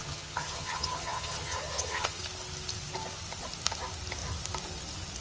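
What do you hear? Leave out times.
Chopped green chillies and garlic sizzling in hot oil in a kadai as they are stirred, with scattered light clicks against the pan.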